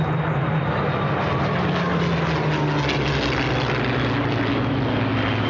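Massed V12 piston engines of a formation of Spitfires and Hurricanes, mostly Rolls-Royce Merlins, droning together as the formation flies past. A steady, layered drone whose pitches shift slightly as different aircraft pass.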